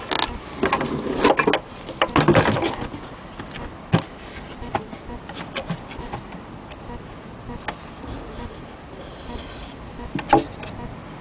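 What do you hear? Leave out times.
Handling noise: irregular knocks, scrapes and rustles in scattered bursts.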